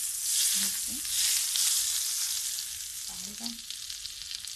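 Hot oil tempering (baghaar) with crushed red chillies poured over yogurt, sizzling loudly as it hits. The hiss is loudest in the first couple of seconds and slowly dies down.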